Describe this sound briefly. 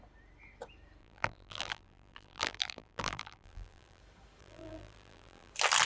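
Things being crushed under a car tyre: a series of sharp cracks and crunches, some coming in quick clusters.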